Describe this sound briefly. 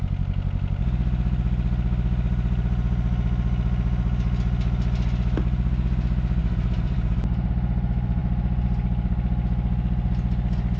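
Mini excavator's engine running steadily while its boom lifts a load.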